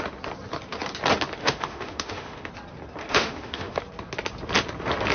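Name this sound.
plastic bag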